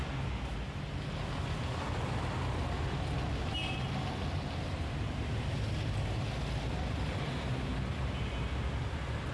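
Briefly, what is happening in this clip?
Mixed city street traffic of cars and motor tricycles: a steady low rumble of engines.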